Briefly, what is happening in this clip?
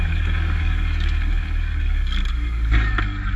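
ATV engine running steadily as the quad drives through snow.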